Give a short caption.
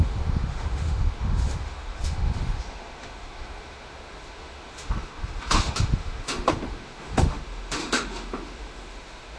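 Handling noise in a clothes dryer's sheet-metal cabinet.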